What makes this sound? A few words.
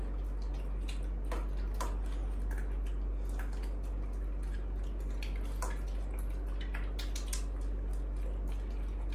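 rooster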